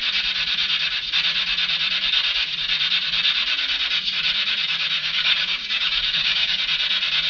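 SB7 spirit box sweeping through radio frequencies: a steady hiss of radio static with a fast flutter as it jumps between stations, over a low wavering hum.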